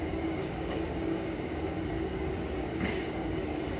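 Steady low machine hum with a faint constant tone, the room's background noise. A short faint breath comes about three seconds in.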